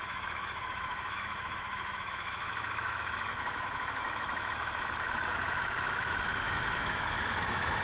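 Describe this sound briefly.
Honda Varadero XL1000's V-twin engine running under way at town speed.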